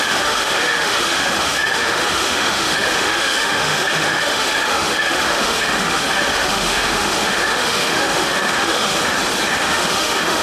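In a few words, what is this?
train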